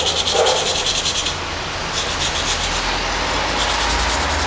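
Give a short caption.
Copper ingot being scrubbed and scraped with a wooden-handled tool in a pan of water: steady back-and-forth rubbing.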